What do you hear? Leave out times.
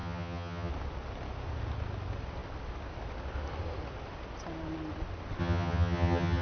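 A steady wash of noise like light rain, with a low rumble as of wind on the microphone.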